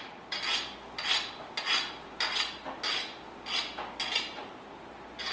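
The back of a petty knife scraping outward along the rim of a metal fluted tart tin, shaving off excess pâte sucrée: short scraping strokes about two a second, with a brief pause and a stronger stroke near the end.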